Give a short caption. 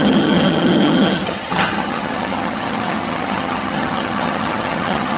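Workshop machine running steadily with a low hum and a faint high whine.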